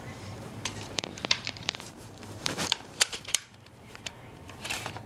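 Airsoft gun being reloaded by hand: a run of sharp plastic clicks and rattles, in two clusters about a second in and about three seconds in, with a few single clicks after.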